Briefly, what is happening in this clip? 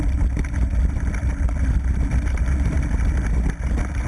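Wind buffeting an action camera's microphone on a mountain bike riding downhill at speed: a loud, steady low rumble, mixed with the noise of the tyres rolling over rough gravel track.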